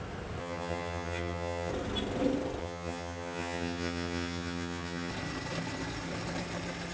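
Countertop blender running steadily, blending a chocolate smoothie mix.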